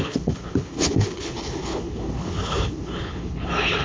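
Hands handling an old corrugated cardboard box and its cardboard inserts: a few light knocks and scrapes in the first second or so, then faint rubbing and scratching of cardboard.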